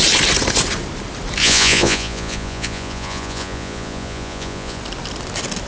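Paper pages of a model kit's instruction booklet being turned and handled: two brief rustling sweeps, the first at the start and the second about one and a half seconds in, then a few faint paper ticks near the end.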